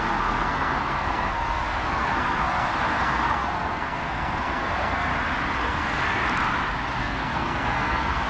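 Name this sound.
road traffic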